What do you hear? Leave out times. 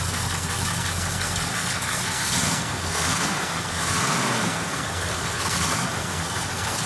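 1973 Chevrolet Camaro Z28's 350 small-block V8 running at idle.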